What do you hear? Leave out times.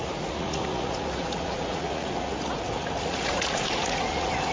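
Motorboat engine droning steadily over wind and water noise.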